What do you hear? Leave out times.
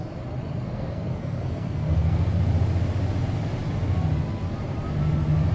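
Caterpillar C13 ACERT diesel engine of a NABI 40-foot transit bus with a ZF Ecomat automatic transmission, heard from the rear seat inside the bus.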